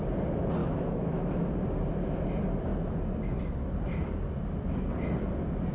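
Cabin noise of a Moscow Metro 81-775/776/777 train running through a tunnel: a steady loud rumble of wheels and running gear on the rails, with faint short high squeaks and ticks now and then.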